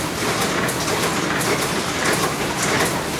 Barcelona - Petita Impremta (Small Printing Workshop)